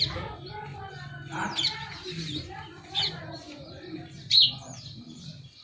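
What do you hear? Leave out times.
Birds chirping.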